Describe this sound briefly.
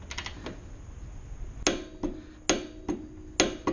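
Click-type torque wrench tightening motorcycle rear shock mounting bolts: short bursts of ratcheting.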